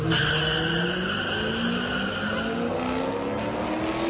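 Two cars launching side by side down a drag strip, one of them a C5 Corvette with its V8. Their engines rev up under full acceleration, rising steadily in pitch, with tire squeal starting about a third of a second in.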